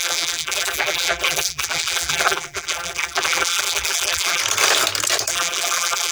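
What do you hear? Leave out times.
Plastic toy packaging crinkling and crackling in irregular bursts as an action figure is worked out of its pack by hand.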